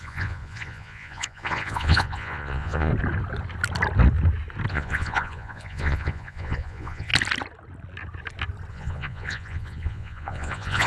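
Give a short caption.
Water sloshing and splashing over a GoPro's housing as it dips in and out of the surface, a muffled, irregular churn of gurgles and sudden splashes.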